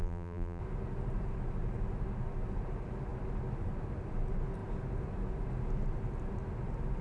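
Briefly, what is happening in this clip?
Steady low rumble of tyres on asphalt, heard inside the cabin of a Tesla Model S electric car cruising at a constant speed, with no engine note.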